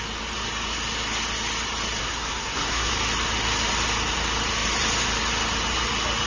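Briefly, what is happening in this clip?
Steady drone of a running straw bagging baler, its motor and hydraulic pump humming.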